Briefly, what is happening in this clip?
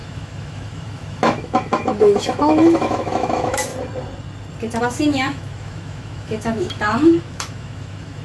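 Seasoning bottles handled over a steel stew pot.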